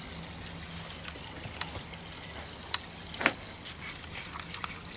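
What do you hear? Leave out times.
Water pouring steadily from a raised, planted bog-filter box over a spillway into a formal garden pond, with a few short sharp clicks scattered through.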